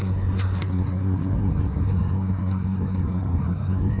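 Steady low hum of a parked BMW's engine idling, heard inside the car's cabin, with a few faint ticks in the first second.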